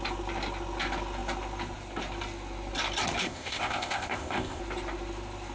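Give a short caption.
JCB 3DX backhoe loader's diesel engine running steadily while the machine digs and loads.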